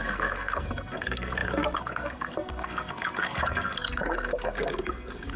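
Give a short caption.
Underwater audio from a diver's camera: water rushing and gurgling with dense crackling and clicking, starting abruptly.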